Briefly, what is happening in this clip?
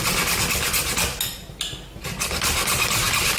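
Junior hacksaw sawing through the hard shell at the hinge joint of a crab claw: a quick, scratchy rasping in three spells.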